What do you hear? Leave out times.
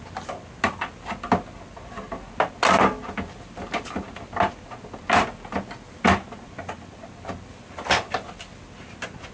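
Irregular clicks, taps and knocks of plastic and sheet-metal parts being handled as an Xbox One is put back together: the disc drive being seated in the console and the metal shield plate laid over it.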